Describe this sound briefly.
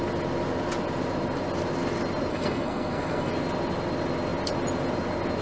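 Inside the cabin of a 1996 NovaBUS RTS transit bus, its Detroit Diesel Series 50 four-cylinder diesel running steadily with a droning hum.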